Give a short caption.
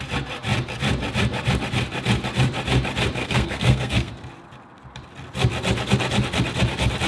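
An onion being grated on a metal box grater: rapid, rhythmic rasping strokes in long runs.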